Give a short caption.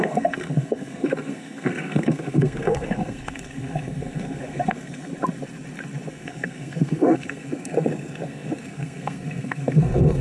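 Underwater noise picked up by a diving camera: irregular rushing and crackling.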